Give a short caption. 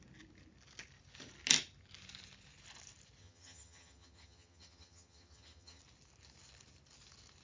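Rubber balloon crackling and tearing as hands squeeze it and peel it open over a glass bowl.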